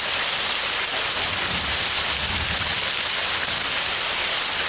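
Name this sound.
rain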